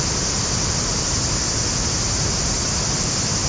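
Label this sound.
waterfall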